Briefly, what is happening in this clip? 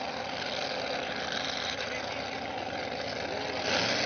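Race boats' engines opening up at full throttle.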